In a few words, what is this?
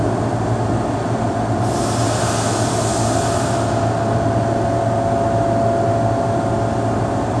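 workshop machinery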